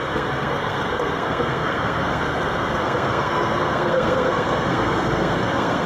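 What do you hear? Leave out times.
Freight train with an Alsthom-built NS 1600-class electric locomotive and a MaK 6400-class diesel hauling tank wagons, running past. A steady rumble of wheels on rails grows louder as it comes closer.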